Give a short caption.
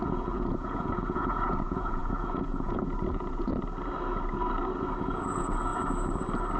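Steady rumble of riding down a gravel mountain track: tyres crunching over loose stones with wind buffeting the camera microphone.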